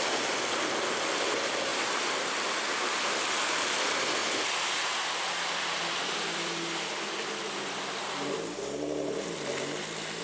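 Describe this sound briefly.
Steady hiss of rain and car tyres on wet, flooded pavement as vehicles drive by.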